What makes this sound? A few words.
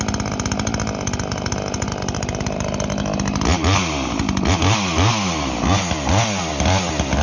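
chainsaw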